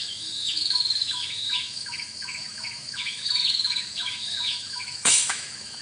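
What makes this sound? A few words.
air rifle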